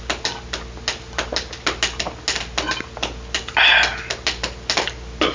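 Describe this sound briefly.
Crinkling of a plastic snack bag and crunching of snacks as someone eats from it.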